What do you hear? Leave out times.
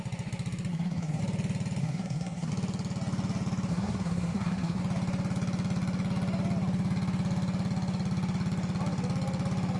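A pump boat's small engine running steadily close by.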